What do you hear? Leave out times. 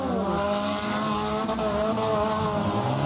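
Several demolition derby cars' engines running and revving at once, their pitch rising and falling throughout.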